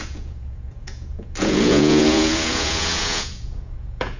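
Cordless driver with a security Torx T30 bit backing a bolt out of a hybrid battery pack's metal cover. It runs once for just under two seconds starting about one and a half seconds in, its motor note rising as it spins up and then holding steady, after a few light clicks of the bit being set on the bolt head.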